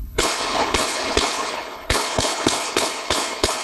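Sig P365XL 9mm pistol firing about ten shots, each with a sharp report and a short echo. Three come about half a second apart, then after a brief pause a quicker string of about three shots a second.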